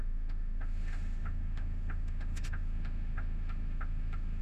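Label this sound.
truck engine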